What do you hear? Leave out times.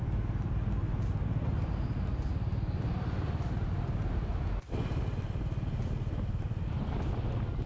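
Steady road and engine rumble heard from inside a moving vehicle.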